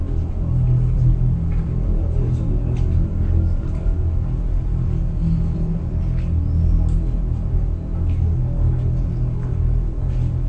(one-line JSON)
{"title": "Laboratooriumi Tn drain, Tallinn", "date": "2011-07-06 13:40:00", "description": "recording a drain on Laboratooriumi Street as part of the Drainscapes workshop during Tuned City Talllinn", "latitude": "59.44", "longitude": "24.75", "altitude": "25", "timezone": "Europe/Tallinn"}